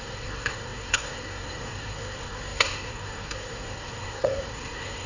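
Four short, sharp clicks, the loudest about a second in, and a brief low blip near the end, over a steady background hiss.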